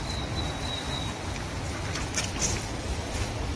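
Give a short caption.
Footsteps and light rustling in fallen leaves, with a low rumble underneath.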